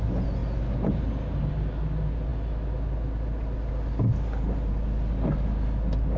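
Steady low rumble of a car's cabin while it sits in traffic. Three short sharp clicks sound about a second and a half, four and five and a half seconds in.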